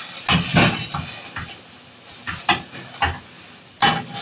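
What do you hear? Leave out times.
Metal tongs and a spatula clicking and scraping against a grill pan as tortilla wraps are turned: a few light, separate knocks.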